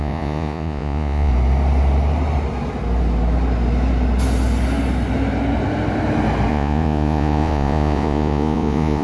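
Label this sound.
truck engine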